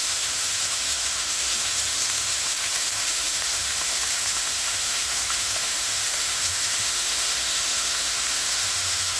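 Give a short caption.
Salt-marinated chicken pieces frying in hot oil in a kadai.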